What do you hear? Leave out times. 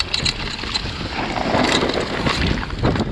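Downhill mountain bike at speed on a dry dirt trail, heard from a chest-mounted camera: a continuous rumble of wind buffeting the microphone, with the tyres on dirt and stones and a constant clatter of knocks as the bike rattles over bumps.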